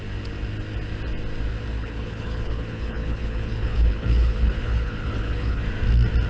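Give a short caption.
Yamaha Zuma 50cc scooter engine running steadily while riding, with wind buffeting the microphone in uneven low gusts.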